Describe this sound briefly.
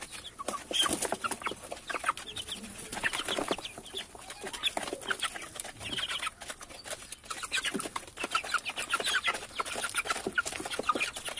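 A crowded flock of white broiler chickens clucking in many short calls, with scattered clicks and a couple of louder thumps.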